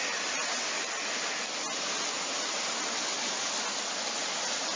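Fast-flowing river water rushing past stones on the bank: a steady, loud, even rush of water.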